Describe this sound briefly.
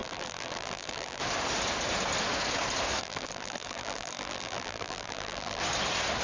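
Freight train wagons rolling past close by, their wheels clicking over the rail joints in a steady clickety-clack with frequent sharp clicks.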